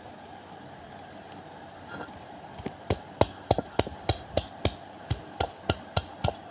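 Stone pestle (ulekan) pounding a shallot and chillies on a stone mortar (cobek) for sambal: a regular run of sharp knocks, about three a second, starting about three seconds in.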